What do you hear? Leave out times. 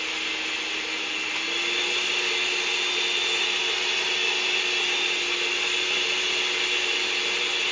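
Clikon electric hand mixer running steadily, its beaters whipping milk and cream in a plastic bowl, with a steady motor whine.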